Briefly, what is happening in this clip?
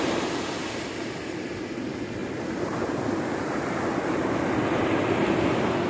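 Ocean surf breaking and washing up a sandy beach.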